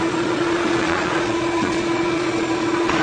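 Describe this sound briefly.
Ridgid 16-gallon wet/dry shop vacuum running steadily, with a constant motor whine and rushing air through the hose. Occasional clicks and clatters come from wood shavings and debris being sucked up off the concrete floor.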